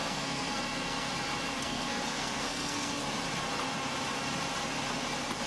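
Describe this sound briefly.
Concrete mixer truck's diesel engine running steadily while its mixing drum turns: a constant, unbroken drone with several steady tones.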